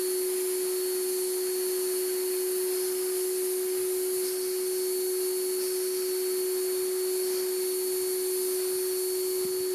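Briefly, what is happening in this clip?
Steady whine of the air supply driving a paint spray gun, with the even hiss of the gun spraying a mist of finish onto a wooden guitar neck.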